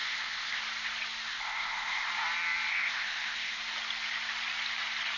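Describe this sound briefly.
Southern resident killer whale (J pod orca) call picked up by a hydrophone.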